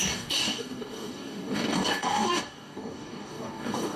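Dishes and a serving spoon clattering against a pot and plates as rice is dished up, with sharp ringing clinks near the start and again about two seconds in.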